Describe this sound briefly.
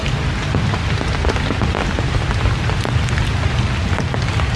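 Steady rain falling.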